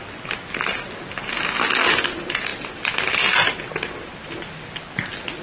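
Thin plastic piping bag crinkling as hands squeeze slime out of it, in two louder spells about one and a half seconds in and past the middle, with a few light clicks in between.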